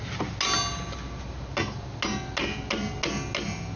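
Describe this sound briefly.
Sharp metallic clicks and taps, about ten in all, as long-nose pliers grip and work the hooked end of a steel drum-brake return spring onto the self-adjuster clip.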